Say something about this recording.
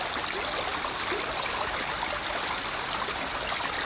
Soundscapes > Nature
The beck in Keighley, West Yorkshire